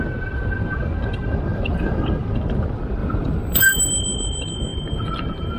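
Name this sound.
bicycle bell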